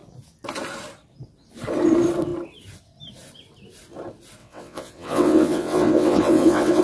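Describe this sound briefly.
Cow being hand-milked into a steel pail.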